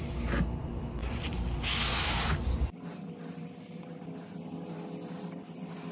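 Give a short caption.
Foam brush wiping wood stain over bare pine in soft rubbing strokes.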